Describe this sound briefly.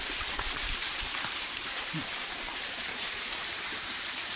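Steady hiss of a small waterfall trickling over rock into a pool.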